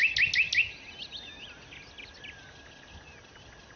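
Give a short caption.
A songbird singing in separate phrases with pauses between them, mixing varied chirps with fast runs of evenly repeated notes.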